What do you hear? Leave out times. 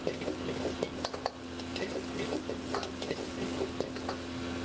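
Shrimp egg fried rice being stir-fried in a wok: the metal ladle scrapes and clacks against the wok as the rice is tossed and sizzles, over a steady hum.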